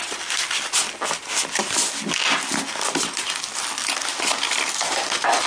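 A small knife slitting the packing tape along the seam of a cardboard shipping box: a rapid, irregular series of short scratchy strokes as the blade works along the lid.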